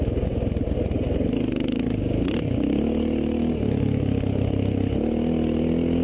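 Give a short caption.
Onboard sound of a desert race vehicle at speed: the engine runs hard, its pitch rising and falling with the throttle.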